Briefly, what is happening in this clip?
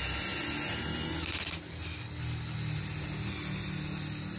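Small electric motors and plastic gears of a motorized Lego Technic model whirring.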